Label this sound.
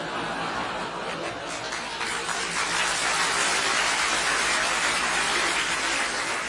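crowd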